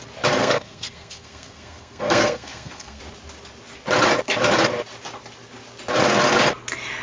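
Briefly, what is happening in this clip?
Domestic sewing machine stitching a lining seam in short runs, starting and stopping about fifteen times, including backstitching in two spots.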